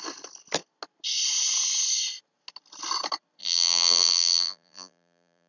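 A few short clicks, then two long, hissing breaths of about a second each, close to the microphone, with a weaker breath between them.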